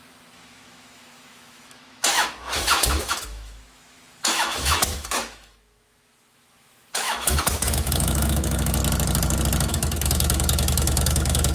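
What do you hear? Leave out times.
Harley-Davidson Road Glide's V-twin engine being cranked by the starter in two short tries.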